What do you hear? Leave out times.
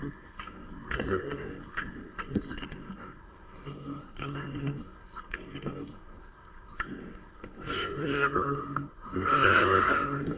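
Close-up chewing and crunching of a fried chicken leg, with wet mouth sounds and small clicks, and a few loud breathy rushes of air now and then.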